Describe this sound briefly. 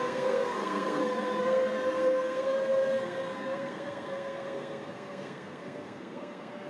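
Electric train at a station.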